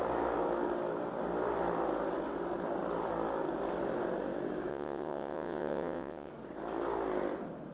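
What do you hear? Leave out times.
Motorcycle engines running at high revs as the bikes circle inside a steel-mesh globe of death, a steady engine note whose pitch keeps wavering.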